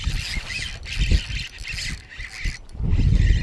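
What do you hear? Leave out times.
Spinning reel whirring in three long bursts as line is wound in against a hooked fish.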